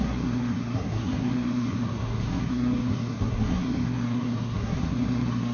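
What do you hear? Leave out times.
A motor running steadily.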